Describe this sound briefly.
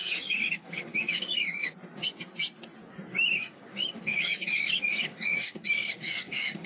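Downy nestlings in a nest box giving harsh, rasping begging calls as an adult bird is with them.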